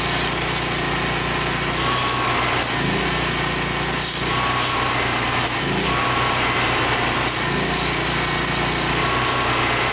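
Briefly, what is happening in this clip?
Steady drone of a running machine with a power cutting tool slicing the rusted steel rocker panel.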